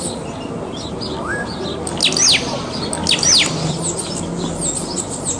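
Scrub blackbird calling: two loud, sharp calls sweeping down in pitch, about a second apart, with faint high chirps around them.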